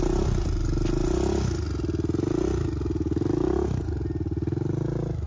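Honda TRX400EX quad's single-cylinder four-stroke engine, revved up and eased off again and again, about once a second, as it is ridden in circles.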